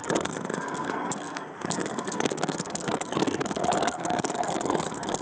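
Off-road vehicle engine running while the vehicle jolts over a rough, rocky dirt track, heard from on board.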